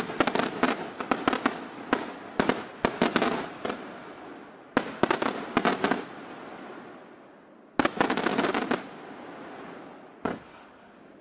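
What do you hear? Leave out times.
Aerial fireworks display.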